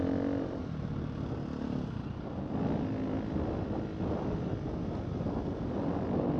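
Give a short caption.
KTM enduro motorcycle's single-cylinder engine running under way on a gravel track, its pitch rising and falling repeatedly as the throttle is opened and closed, over steady wind and tyre noise with occasional gravel clatter.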